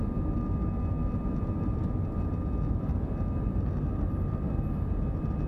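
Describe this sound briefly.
Cabin noise of an Airbus A320 on its takeoff roll and climb-out.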